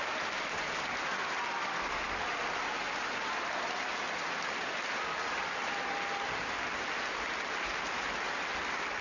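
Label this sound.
audience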